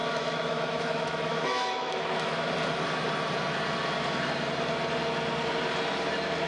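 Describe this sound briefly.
MTH O gauge model diesel locomotives running with a freight train: a steady, continuous rumble of the locos' sampled diesel engine sound, mixed with the hum of their motors and wheels rolling on the three-rail track.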